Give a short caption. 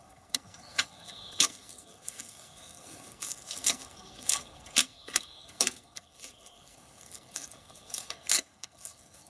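Scattered clicks, taps and rustles of a small folding metal wood stove being handled and assembled on the ground, with faint bird chirps now and then.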